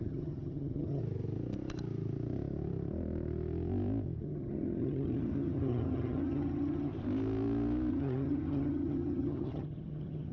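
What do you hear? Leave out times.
A 450R sport quad's single-cylinder four-stroke engine revving hard under racing load, its pitch climbing and dropping again and again as the rider accelerates, shifts and backs off.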